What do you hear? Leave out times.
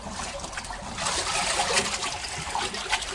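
Water sloshing and splashing in a fish-holding tank as gloved hands grab a mirror carp and lift it out, with water trickling.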